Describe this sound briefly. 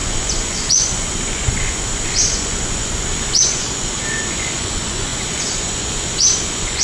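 Outdoor ambience: a steady high-pitched insect drone.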